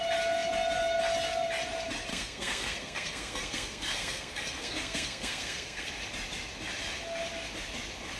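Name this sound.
train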